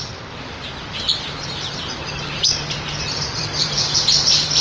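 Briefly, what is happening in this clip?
Small birds chirping, a busy run of short high calls, starting suddenly and continuing throughout over a faint steady low hum.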